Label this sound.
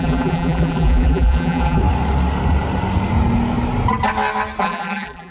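fire truck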